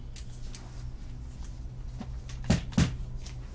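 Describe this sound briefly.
Hand tools clicking and knocking against the metal of the car's front end as the condenser's bottom screws are worked on.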